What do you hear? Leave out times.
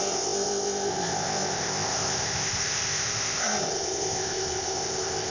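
Motorcycle engine under heavy wind rush at highway speed.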